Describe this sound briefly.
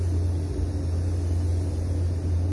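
Paint spray gun hissing steadily as compressed air atomises paint onto a bumper, over a steady low hum.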